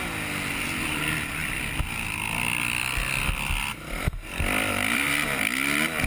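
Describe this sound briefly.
Dirt bike engine revving hard and dropping back over and over as the rider works through the gears on a motocross track, heard from a helmet-mounted camera over a steady rushing noise, with a few sharp knocks.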